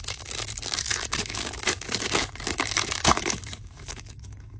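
Trading-card pack wrapper being torn open and crinkled, a dense crackling of many small snaps that lasts about four seconds and then dies down.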